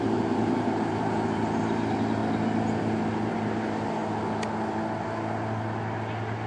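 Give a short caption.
Motorboat engine running under way.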